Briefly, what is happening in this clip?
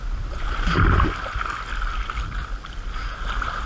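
Wind buffeting the microphone and water rushing and splashing against a kiteboard.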